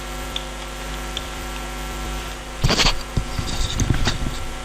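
Steady low electrical hum of the recording setup. About three seconds in it is broken by a sharp knock, then about a second and a half of scattered knocks and rustling close to the microphone.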